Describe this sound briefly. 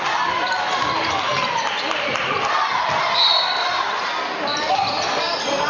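Basketball game sounds in a gym: a ball bouncing on the hardwood court, occasional short sneaker squeaks and steady crowd chatter with echo.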